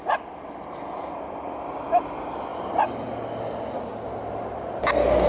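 A few short, sharp dog barks over the steadily rising noise of approaching road traffic; about four and a half seconds in, a louder low rumble sets in suddenly.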